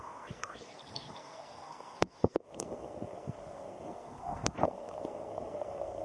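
Underwater sound of a garden pond picked up by a submerged waterproof camera: a steady muffled hum with sharp clicks, a quick cluster about two seconds in and two more about four and a half seconds in.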